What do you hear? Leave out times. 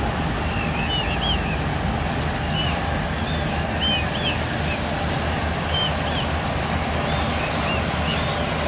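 Twin-engine Airbus A320 jet climbing away after takeoff, heard as a steady low rumble of its engines from a distance. Short high chirps come again and again throughout.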